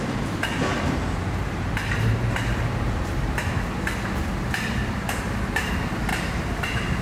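Sharp metallic clinks about twice a second, each with a brief ring, like hammer blows on metal at roadworks, over a steady low rumble of street traffic and machinery.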